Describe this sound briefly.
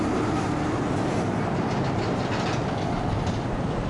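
Multi-trailer diesel road trains passing close at high speed: loud, steady engine and tyre noise.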